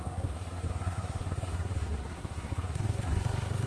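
Motor scooter engine running at low speed close by, a steady low hum that grows louder about three seconds in as the scooter draws alongside.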